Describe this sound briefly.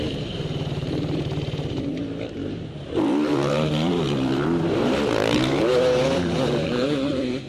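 Motocross bike engine revving up and down under hard throttle, heard close from a helmet camera: the pitch climbs and falls again and again through the gears, with a few short drops where the throttle is shut for the turns.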